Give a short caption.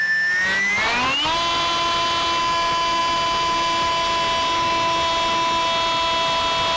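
ParkZone Stryker's electric motor and pusher propeller whining in flight, the pitch changing in steps with the throttle.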